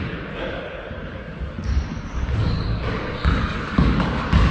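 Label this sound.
basketball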